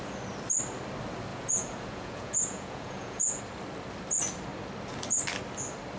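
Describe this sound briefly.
Small birds chirping.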